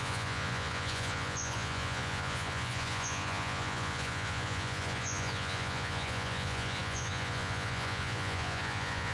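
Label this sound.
splash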